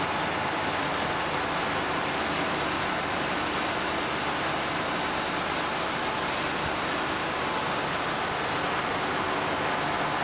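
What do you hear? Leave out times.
Ice-making plant running: a steady, loud rushing noise of plate ice machines and their refrigeration equipment at work, with faint steady humming tones under it.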